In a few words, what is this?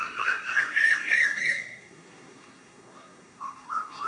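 bird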